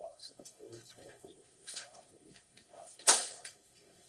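Low, indistinct voices talking, with one sharp knock about three seconds in that is the loudest sound and dies away quickly.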